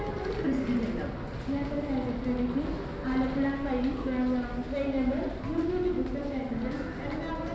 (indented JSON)
{
  "title": "Eranakulam, Eranakulam town, arrival",
  "date": "2009-11-09 10:07:00",
  "description": "India, Kerala, Eranakulam, train, railway station",
  "latitude": "9.99",
  "longitude": "76.29",
  "altitude": "7",
  "timezone": "Asia/Kolkata"
}